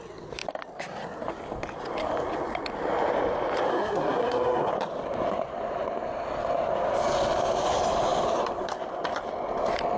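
Skateboard wheels rolling over concrete, a steady rumble with sharp clicks and knocks scattered through. A hissier scrape stands out about six and a half to eight and a half seconds in.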